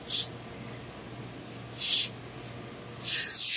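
Tailor's steam iron releasing steam in three short hissing puffs, the last the longest and loudest, as it presses wool suit cloth.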